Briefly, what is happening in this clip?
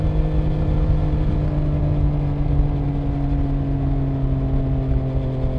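Triumph Trident 660's three-cylinder engine through a Mivv Delta Race aftermarket exhaust, heard from the rider's seat.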